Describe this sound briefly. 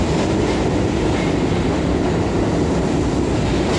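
R68 subway train pulling out of an underground station.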